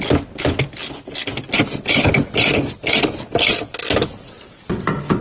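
Quick rasping ratchet strokes, about three a second, at the base of a BMW E46's handbrake lever as the handbrake cable adjusting nuts are tightened. The strokes stop about four seconds in and come back more faintly near the end.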